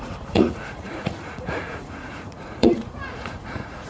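A ball smacking sharply against goalkeepers' gloved hands twice, about two seconds apart, as it is passed and caught around the group.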